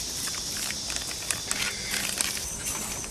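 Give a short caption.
Plastic bag liner crinkling and rustling with light scattered clicks as gloved hands pack wet hypertufa mix into a wooden mold.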